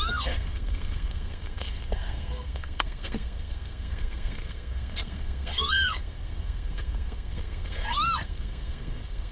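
Cat mewing faintly: three short high-pitched mews, each rising then falling in pitch, one at the start, one about six seconds in and one about eight seconds in.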